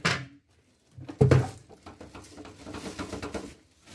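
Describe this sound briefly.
Clear plastic wrapping rustling and crackling as it is handled.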